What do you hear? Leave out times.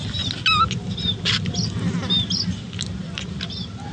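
Very young kittens mewing.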